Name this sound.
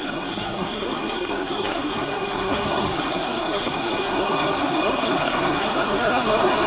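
tram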